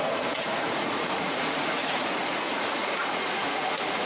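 Steady hiss of an airliner cabin's air conditioning in a Boeing 777-300ER, with a sharp click about half a second in and a fainter one near three seconds.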